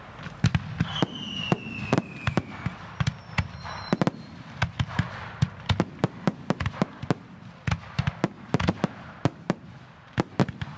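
Fireworks display with aerial shells and effects bursting overhead: rapid, irregular bangs and reports, several a second at times, with a falling whistle about a second in.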